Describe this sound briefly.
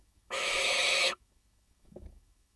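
Barn owls hissing.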